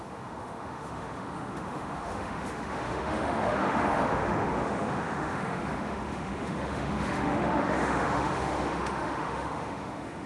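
Road traffic passing by, a rising and falling rush of vehicle noise that swells to two peaks, about three and a half and seven and a half seconds in, then fades.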